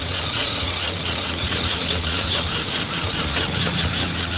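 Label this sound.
RC car motor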